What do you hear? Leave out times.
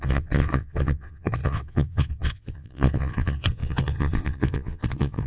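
Action camera scraping and knocking against the rock walls of a narrow dry-well shaft: a dense run of irregular clicks and scrapes over a low rumble.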